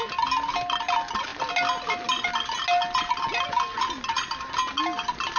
Zongwe, Sinazongwe, Zambia - Cows go home...
returning home from Zongwe FM studio, i've a surprise encounter with a herd of cows being chased home by a boy... i rush to get out a recorder... and just about manage making a recording... though with some handling sounds...
here's a recording at Choma street market, where i discover the bells being sold by a trader...